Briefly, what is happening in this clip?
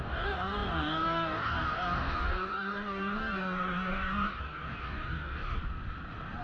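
KTM 150 XC-W two-stroke dirt bike engine revving hard under race throttle, its pitch rising and falling as the rider accelerates and shifts.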